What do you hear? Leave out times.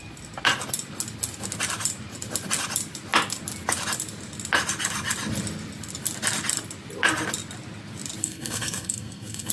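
A steel cleaver chopping green onions on a wooden cutting board.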